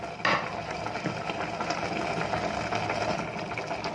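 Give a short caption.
A run of quick, ringing clinks of a glass bowl and spoon against a stainless steel pot as chopped chilies are tipped in.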